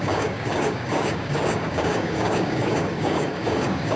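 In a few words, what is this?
metalworking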